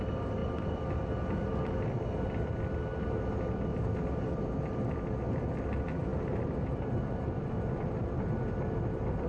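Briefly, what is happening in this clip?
Cabin noise of a Bombardier CRJ900 regional jet at takeoff thrust, heard from a window seat: a steady low rumble with several steady whining tones from its two rear-mounted GE CF34 turbofans, running through the takeoff roll, liftoff and initial climb.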